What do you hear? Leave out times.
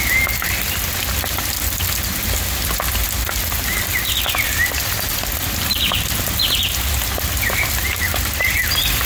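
Light rain: scattered drops ticking on hard surfaces over a steady low rumble, with short high chirps now and then.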